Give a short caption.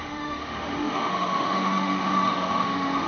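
Yamaha Grizzly 550 ATV's single-cylinder four-stroke engine pulling across rough dirt and up a hill, its revs rising and falling under the throttle.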